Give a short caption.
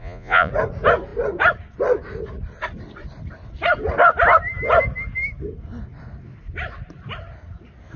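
Dogs barking in repeated short bursts, on and off.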